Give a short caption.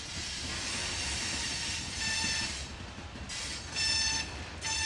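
Covered hopper cars of a slow-rolling freight train passing, with a steady rumble of wheels on rail and intermittent high-pitched wheel squeals in short bursts.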